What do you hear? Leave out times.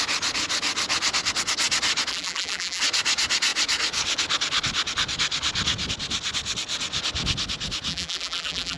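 Hand sanding of a gel coat repair on a fibreglass boat hull.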